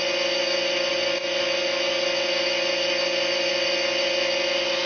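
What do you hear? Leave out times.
Swimming pool pump motor running with a steady, loud electric hum and whine.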